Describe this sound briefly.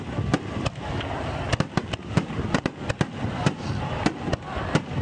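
A starmine fireworks barrage.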